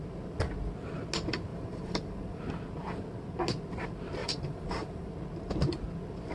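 Wooden jigsaw puzzle pieces clicking and tapping on a hard table as they are picked up, shuffled and set down. About nine sharp, light clicks come at irregular intervals.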